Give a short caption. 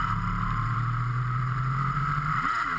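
A road vehicle's engine running at speed, its pitch drifting up and down as it speeds up and eases off, with a few brief sharp dips in pitch.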